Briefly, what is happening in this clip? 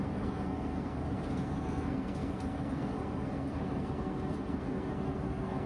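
Onboard running sound of a DB class 633 PESA Link diesel multiple unit under way: a steady rumble of diesel engine and wheels on rail.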